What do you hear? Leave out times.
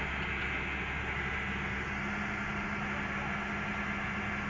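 Hyundai R210W-9S wheeled excavator's diesel engine working under load, with a steady whine, as it levers itself with its bucket up onto a lowboy trailer.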